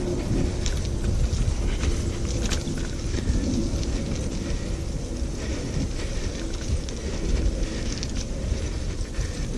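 Steady low rumble of wind and handling noise on the camera's microphone as it moves along a dry dirt trail. Scattered light crackles of dry leaves and grit run through it.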